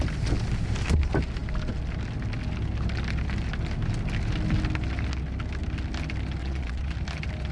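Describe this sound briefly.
Steady rain falling on a tarpaulin roof.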